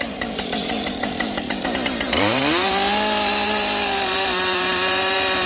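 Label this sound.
chainsaw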